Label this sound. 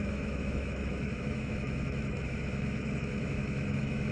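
motorcycle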